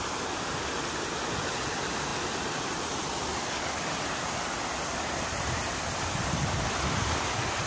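Steady hiss of fountain water splashing into a pond, with wind rumbling on the microphone toward the end.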